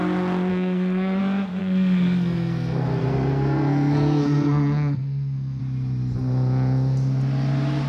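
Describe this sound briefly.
Ford Escort Mk1 rally car's four-cylinder engine being driven hard, its pitch climbing under acceleration and dropping through gear changes and lifts for corners, again and again.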